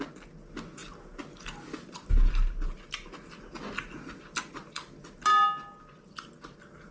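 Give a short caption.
Close chewing and mouth sounds of a man eating by hand, with small clicks and taps of fingers and food on a plate.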